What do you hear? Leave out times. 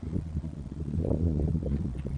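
Wind rumbling on the microphone with footsteps on asphalt as the camera is carried around a parked motorcycle, with a few sharp clicks; the bike's engine is not running.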